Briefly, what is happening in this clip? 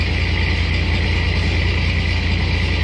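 Engine of a power sprayer running steadily at a constant speed, driving the pump that feeds a spray lance.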